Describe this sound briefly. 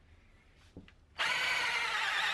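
Power drill-driver threading a left-hand-threaded automatic fastener into the core bore of an aluminium extrusion. The motor whines in several runs.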